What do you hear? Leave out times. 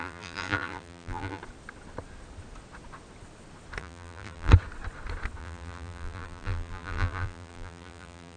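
Mountain bike on a rocky dirt singletrack: tyres scraping over dirt and stone and the bike rattling in bursts.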